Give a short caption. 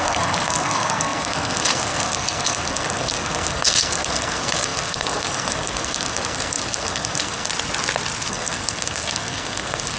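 Wood campfire crackling: irregular sharp pops and snaps over a steady hiss.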